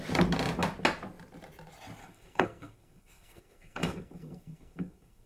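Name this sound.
chisel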